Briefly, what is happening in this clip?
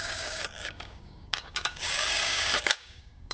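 Steel side-cover bolts clinking as they are handled and started by hand.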